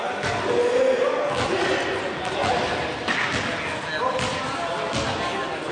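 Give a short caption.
Juggling balls being caught and thrown, and dropping to bounce on a sports-hall floor: a run of irregular knocks that echo in the large hall, with voices talking in the background.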